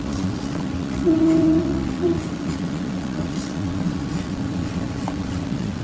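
Pencil scratching on paper in light sketching strokes. A short, steady low tone sounds about a second in and comes back briefly a moment later.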